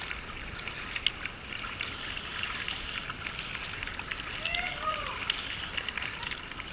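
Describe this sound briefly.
Kayak paddling on a flowing river: steady rush of moving water with many small splashes and drips from the paddle blades.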